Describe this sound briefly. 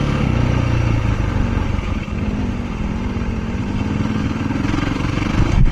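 Dirt bike engine running as it is ridden along a rough trail, its revs rising and falling over and over, with a few sharp knocks along the way.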